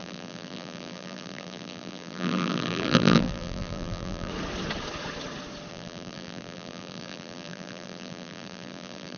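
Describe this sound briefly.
Gentle water lapping and trickling against a boat's hull as a steady low wash.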